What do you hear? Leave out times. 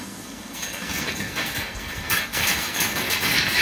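American bully puppies scuffling in a hard plastic kiddie pool: claws clicking and scrabbling and bodies scraping across the plastic floor.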